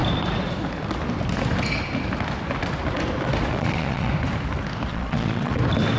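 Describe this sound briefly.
Futsal play on a wooden gym floor: the ball kicked and bouncing, players' running footsteps, and short high sneaker squeaks, all echoing in a large hall.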